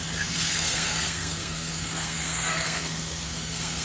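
Wet lion's mane mushroom pieces dry-frying in a hot cast-iron skillet, a steady sizzle and hiss as they give off water and steam, with a low steady hum underneath.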